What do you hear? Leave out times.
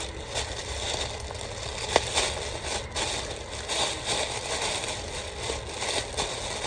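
Plastic packaging crinkling and rustling as it is handled and opened.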